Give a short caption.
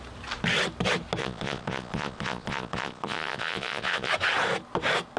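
Vinyl installation squeegee rubbing over the transfer mask of a vinyl decal to press it onto a textured RV slide wall. It makes one longer rub.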